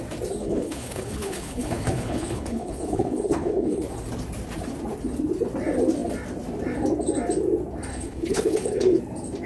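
Several domestic pigeons cooing, with low, wavering coos that overlap and come in repeated bouts.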